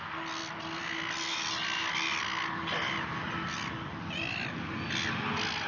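Silver gulls calling: a run of short, harsh cries, several a second at times, overlapping one another.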